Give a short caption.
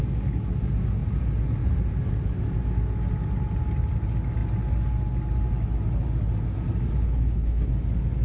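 Engines and exhausts of classic Chevrolet trucks rumbling at low speed as they drive slowly past one after another.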